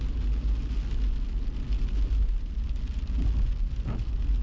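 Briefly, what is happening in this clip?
Heavy rain falling on a car's windshield and roof, heard inside the cabin while driving, over a steady low road and engine rumble.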